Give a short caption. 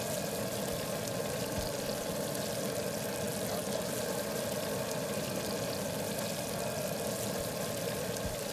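Battered grass carp pieces deep-frying in a pot of hot oil.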